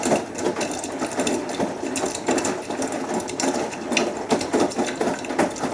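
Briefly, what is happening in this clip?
Beko WMB81445L front-loading washing machine in the main wash of a 60 °C cotton cycle with extra water: the drum turns the load, with water and laundry splashing over the steady running of the drive motor.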